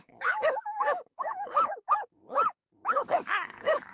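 Dogs barking and yipping in quick succession, several short, arching calls a second, some overlapping at different pitches, with a few brief silent breaks.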